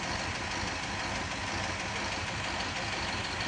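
Engine of a heavy hoisting vehicle, most likely the crane lifting the transit car, running steadily at idle.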